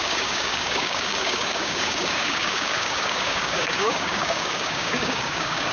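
Shallow stream running over rocks: a steady rush and babble of water. A brief click about three and a half seconds in.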